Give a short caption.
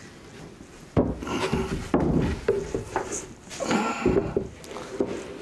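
A large wooden shelf-top panel knocking and sliding against a wooden shelf frame as it is set down and shifted into place.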